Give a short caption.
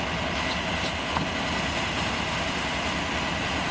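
A vehicle engine idling steadily under a constant hiss.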